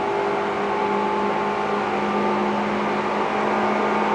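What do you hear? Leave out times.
Running noise inside the cabin of a Seibu limited express 'Koedo' electric train.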